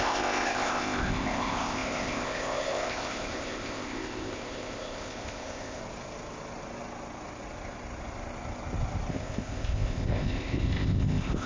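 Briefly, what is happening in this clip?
Iveco Stralis truck's six-cylinder diesel engine idling steadily, its hum rising and falling in loudness as the microphone moves around the truck and into the cab.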